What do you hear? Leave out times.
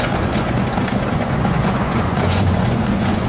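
Pigeons pecking feed off a metal fire-escape landing: scattered irregular taps over a steady low hum.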